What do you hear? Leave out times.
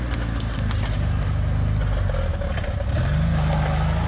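Engine of an off-road 4x4 working under load as it crawls through a muddy rut.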